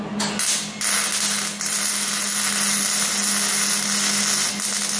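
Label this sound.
welder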